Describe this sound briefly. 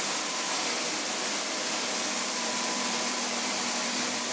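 A web-fed label printing machine running, its paper web feeding over the rollers: a steady mechanical whir with a low hum and a fainter, higher whine.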